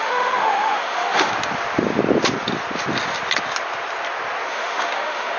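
A spade digging compost out of the bottom hatch of a plastic compost bin: several sharp knocks of the blade and a crunchy scrape of soil about halfway through.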